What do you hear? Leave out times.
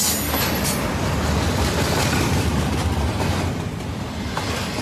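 Loaded double-stack container well cars of a freight train rolling past: a steady rumble of wheels on rail with repeated clickety-clack over the rail joints.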